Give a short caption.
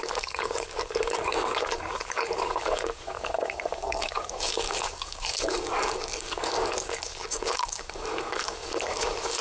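Close-miked eating of rotisserie chicken: biting into the roasted skin and meat, crunching and wet chewing with many small mouth clicks, and pieces torn off by gloved hands.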